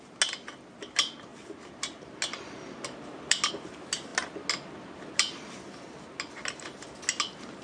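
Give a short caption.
Steel open-end wrenches clicking and clinking against an S&S Quickee adjustable pushrod as its adjuster is turned a turn at a time.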